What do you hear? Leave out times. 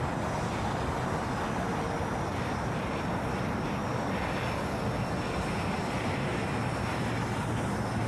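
Parrot Anafi quadcopter's brushless motors and propellers buzzing steadily as it hovers and slowly turns to track a subject, with a faint high whine over a low hum.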